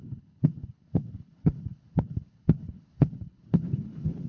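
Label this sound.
heartbeat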